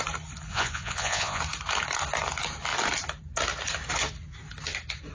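The wax-paper wrapper of a 1990 Fleer basketball card pack being torn open and crinkled by hand, an irregular run of sharp crackles.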